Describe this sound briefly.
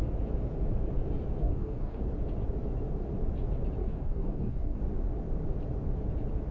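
Steady road and wind noise of a car travelling at highway speed, heard from inside the car by the side window, with a heavy low rumble.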